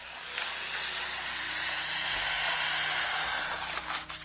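Wrapping paper being pulled off its roll and spread out, a steady loud rustle for about four seconds, then a few sharp crackles of the paper near the end.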